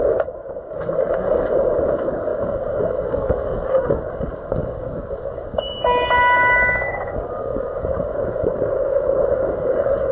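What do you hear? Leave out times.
Underwater sound of an underwater hockey game picked up by a submerged camera: a steady muffled hum and water rush with scattered sharp clicks and knocks from the play on the pool bottom.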